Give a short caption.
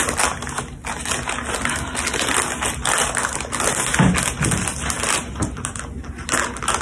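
Clear plastic wrapping around a rolled diamond painting canvas crinkling softly and irregularly as hands handle and pull at it.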